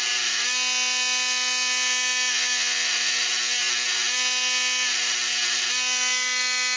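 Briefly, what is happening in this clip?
Lionel 1065 locomotive's electric motor running steadily on transformer power.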